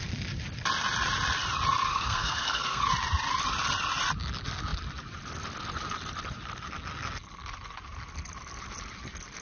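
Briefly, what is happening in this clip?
Homemade toy beach buggy's two small DC motors running on a 9 V battery as it drives over the ground, in several short takes that change abruptly.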